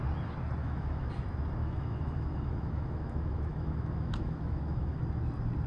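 Steady low rumble and hiss of a fishing kayak underway, with a few faint clicks.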